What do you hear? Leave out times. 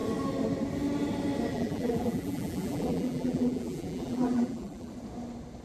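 Class 321 electric multiple unit running through the station.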